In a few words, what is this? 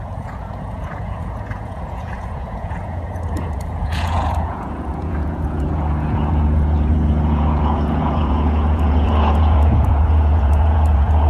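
outdoor ambience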